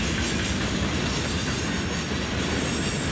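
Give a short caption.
Freight train passing close by: a steady rumble of wheels on rail with high wheel squeal.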